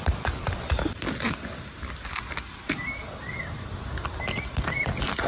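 Clip-clop of hoofbeats, quick sharp clicks that die away after about a second and a half, followed by a few scattered clicks. Faint short bird chirps come in the quieter second half.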